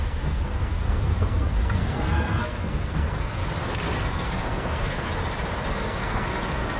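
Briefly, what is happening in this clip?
Log flume ride in motion: a steady rush of water and air noise over a low rumble.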